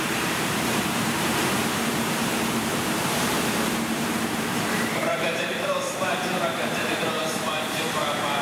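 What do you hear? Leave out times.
A GE CC206 diesel-electric locomotive's engine running with a steady low hum as it moves slowly along a station platform, over a constant rushing noise.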